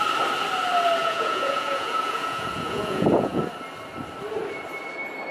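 Tokyo Metro 10000 series train braking to a stop at a platform: a high steady wheel and brake squeal with a motor whine falling in pitch as it slows. The sound dies down about three and a half seconds in as the train halts.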